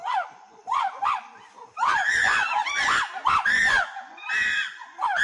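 Wild chimpanzees calling: a pant hoot of short rising-and-falling hoots that builds, about one and a half seconds in, into loud, long screams, with several voices overlapping.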